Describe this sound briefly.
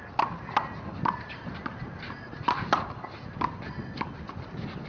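One-wall handball rally.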